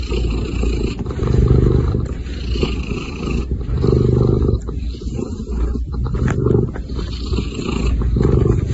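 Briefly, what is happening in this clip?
Domestic black cat purring close up while being stroked, a contented purr.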